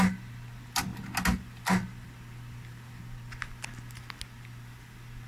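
Transport buttons of a TEAC V-47 cassette deck being pressed, its soft-touch mechanism clicking: a close pair of sharp clicks, then three more over the next two seconds, followed by a few faint ticks, over a steady low hum.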